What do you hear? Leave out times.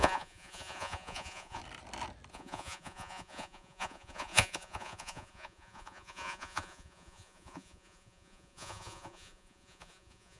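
Clear plastic protector case being opened and a carded Hot Wheels car worked out of it by hand: scattered sharp plastic clicks and snaps.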